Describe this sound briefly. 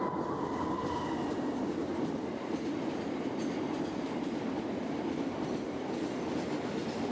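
A level-crossing warning alarm sounds two alternating tones over and over.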